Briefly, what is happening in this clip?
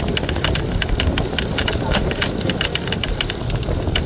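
Oslo Bysykkel city bike being ridden: a steady low rumble of riding with many small clicks and rattles from the bike.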